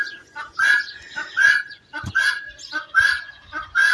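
Guinea fowl calling: a steady run of short, repeated calls, a louder one about every three-quarters of a second with a softer note between.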